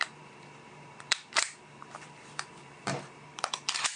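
Metal parts of a disassembled WG P230 Phantom CO2 airsoft pistol, its slide and barrel, clicking and clacking as they are handled: a handful of sharp, separate clicks at irregular intervals, a few of them in quick pairs near the end.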